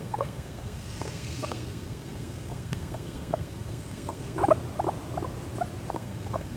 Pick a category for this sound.
Sound effects > Animals